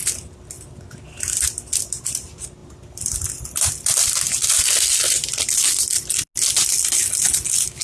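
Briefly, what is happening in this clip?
Thin plastic die packaging crinkling and crackling in the hands as a metal cutting die is pressed back onto its sticky plastic sheet.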